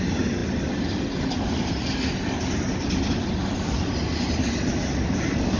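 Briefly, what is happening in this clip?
Double-stack freight cars rolling past.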